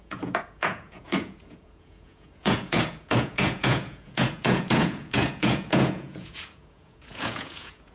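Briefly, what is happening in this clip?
Hammer striking a small wooden board on a workbench. A few light taps come first.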